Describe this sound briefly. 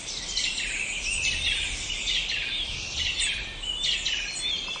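Birds chirping and singing: a steady outdoor chorus of many short, high calls overlapping one another.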